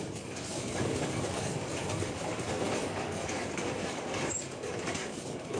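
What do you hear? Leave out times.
Twin-shaft shredder's rotating cutter discs pulling in and chopping a tangle of wire: continuous metallic grinding and clanking with frequent sharp knocks.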